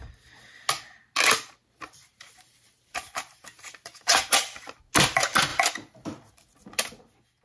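High-pressure-air Nerf blaster with a solenoid valve firing foam darts: short sharp pneumatic pops, single shots spread out with a quick run of several shots a little past halfway.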